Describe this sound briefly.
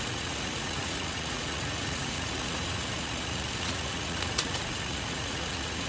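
Steady low mechanical hum, like an engine idling, under an even hiss.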